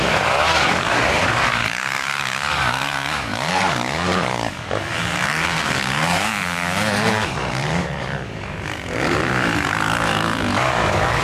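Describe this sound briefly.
Motocross bikes' engines revving hard and easing off again and again as riders pass, the pitch rising and falling.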